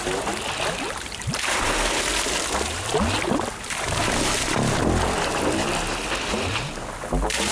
On this evening because of a storm, this place is flooded. Since monthes here, some people construct homes. As there's a lot of water in the bedrock, actually enormous holes in the ground, some big pumps are installed. When it's near to be empty in the bedrocks holes, the pipes make strange mad sounds of reflux. The pipes are recorded near the river, where water is thrown.